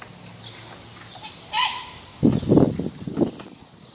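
A child sliding down a red plastic tube slide: a loud, rumbling rush of body on plastic lasting about a second, starting about two and a half seconds in. It is preceded by a short high-pitched call.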